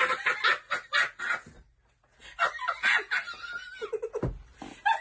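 A woman laughing hard in quick repeated bursts, pausing briefly and starting again, with a single dull thump about four and a half seconds in.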